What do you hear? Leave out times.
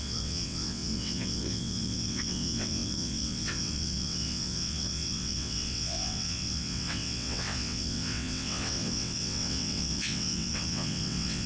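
Insects chirring steadily in a fast, even, high-pitched pulse.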